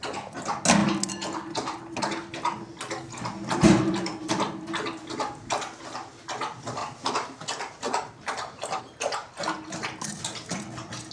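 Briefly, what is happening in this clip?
Gerbils moving about a wire cage: a stream of irregular scratches, clicks and light rattles.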